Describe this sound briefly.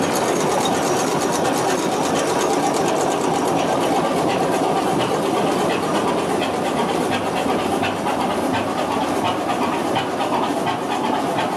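Large multi-cylinder Körting U-boat diesel engine with air-blast fuel injection running steadily, its valve gear giving a fast, even clatter of ticks.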